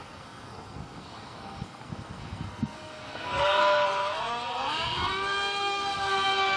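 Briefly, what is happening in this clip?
Tiny 8 mm electric motor of a micro foam RC delta wing, direct-driving its propeller, whining at a high pitch that rises and falls again and again as the throttle is worked in flight.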